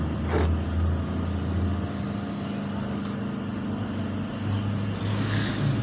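A steady low mechanical hum, like a motor or engine running, with a brief soft noise about half a second in.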